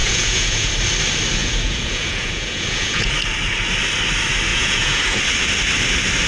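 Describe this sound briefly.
Airflow rushing over the microphone of a paraglider pilot's camera in flight: a steady hiss that swells and eases several times.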